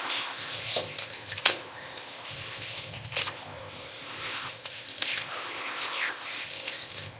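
Hands squeezing and crumbling gritty wet cement in water: continuous wet squishing and sloshing, with a few sharp crunches of grit.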